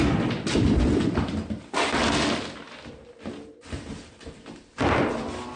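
Crashing, breaking impacts of gingerbread houses being smashed underfoot: a run of knocks, with loud crashes about two seconds in and near the end, each trailing off.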